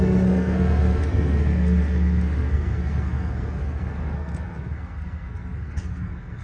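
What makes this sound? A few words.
vehicle engine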